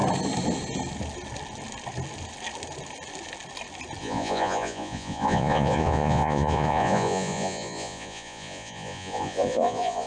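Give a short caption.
Scuba breathing heard underwater.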